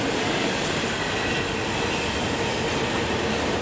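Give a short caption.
Double-stack intermodal freight train rolling past: a steady, loud rumble and clatter of well-car wheels on the rails.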